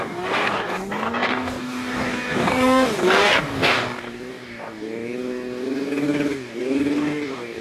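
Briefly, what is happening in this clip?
Turbocharged Polaris Pro-RMK two-stroke snowmobile engine revving up and down repeatedly while riding deep powder.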